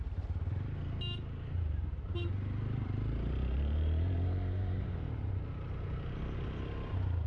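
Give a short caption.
TVS Apache 160 single-cylinder motorcycle engine running under way, its pitch rising and falling with the throttle.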